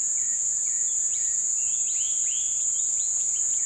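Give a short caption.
A loud, steady, high-pitched drone of insects.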